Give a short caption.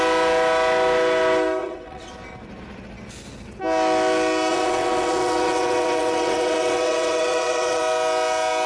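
Union Pacific diesel freight locomotive sounding its multi-note air horn in four blasts (long, short, long, long), the last two the loudest, as it approaches and passes. Underneath runs the steady rumble of the locomotive and its rolling freight cars.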